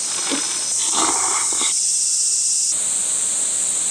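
Cicadas droning steadily in a high-pitched summer chorus, with two brief soft splashes in the first second and a half.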